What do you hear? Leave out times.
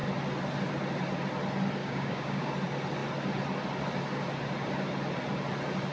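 Steady low mechanical hum over an even hiss, unchanging, as from a motor-driven appliance such as a fan running in the room.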